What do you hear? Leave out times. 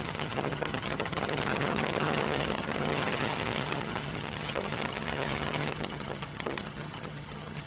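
Heavy rain pouring down and beating on a glass pane close by, the downpour swelling and easing in waves.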